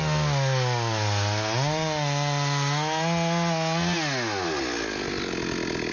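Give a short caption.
Chainsaw cutting through a coconut palm trunk.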